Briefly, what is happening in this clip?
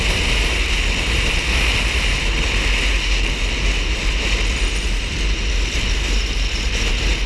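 Steady wind rush and buffeting on the microphone while a motorcycle is being ridden, with the motorcycle's engine running underneath.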